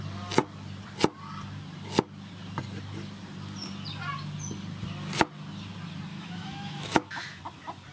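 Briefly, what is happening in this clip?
Cleaver chopping carrots and a peeled root on a thick wooden chopping board.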